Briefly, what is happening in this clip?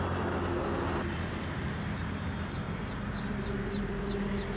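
Low, steady hum of a running engine or nearby traffic.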